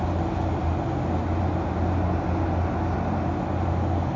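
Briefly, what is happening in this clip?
Steady low machine hum with no change in pitch or level.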